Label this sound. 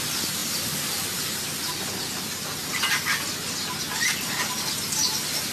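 bird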